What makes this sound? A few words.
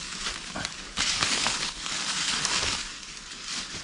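digging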